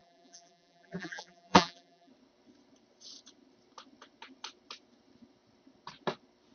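Trading card packaging and plastic card holders being handled on a table: a sharp click about one and a half seconds in, then a quick run of light clicks and taps, and two knocks near the end.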